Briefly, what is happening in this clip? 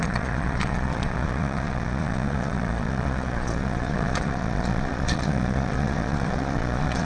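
Fire engine's diesel engine idling, a steady low rumble, with a few faint clicks over it.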